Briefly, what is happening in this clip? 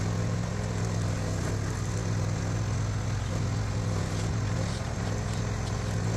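Diggit EM15 mini excavator's engine running steadily, with a few sharp clicks over it.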